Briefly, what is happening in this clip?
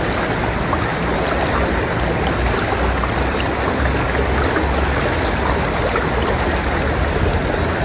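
Creek water rushing steadily over a shallow riffle.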